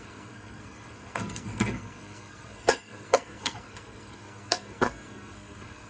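Kitchen clatter of dishes and utensils being handled: a short rattle about one and a half seconds in, then five sharp clicks and knocks, over a steady low hum.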